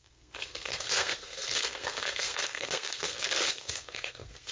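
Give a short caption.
A plastic mailing envelope being opened by hand.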